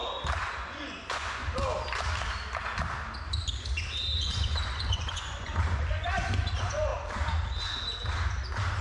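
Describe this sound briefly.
Indoor volleyball in a large, echoing sports hall.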